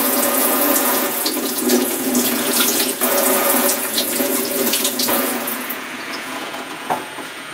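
Kitchen tap running into a sink, the stream splashing over a tomato held under it. The flow dies away about six seconds in, leaving a drip or two.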